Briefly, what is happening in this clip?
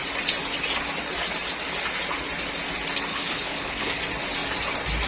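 Heavy rain falling, a steady hiss of water.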